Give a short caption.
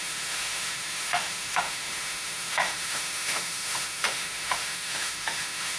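Ground pork and onions frying in oil in a stainless steel skillet with a steady sizzle, while a wooden spoon stirs and breaks up the still partly frozen meat, knocking sharply against the pan several times.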